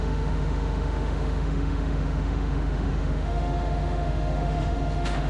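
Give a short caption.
Diesel engine of a Takeuchi TL8R2 compact track loader running steadily as it carries a load.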